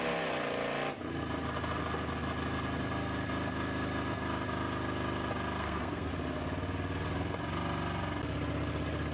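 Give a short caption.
Touring motorcycle's V-twin engine running hard in gear on a chassis dyno during a power run.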